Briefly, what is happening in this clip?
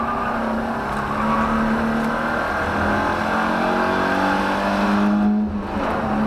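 BMW E30 318i's M10B18 1.8-litre four-cylinder engine heard from inside the cabin under hard track driving, the revs climbing and falling through the gears.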